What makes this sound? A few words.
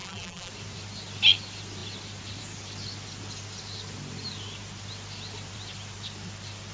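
bird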